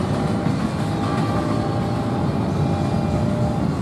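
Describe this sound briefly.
Passenger train's wheels rolling over the rails as its last cars pass and draw away: a steady low rumble.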